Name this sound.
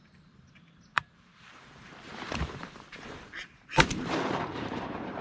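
shotgun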